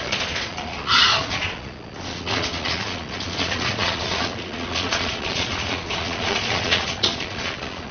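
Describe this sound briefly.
Small plastic snack wrappers crinkling and rustling in the hands as sweets are unwrapped and eaten, in irregular crackly bursts.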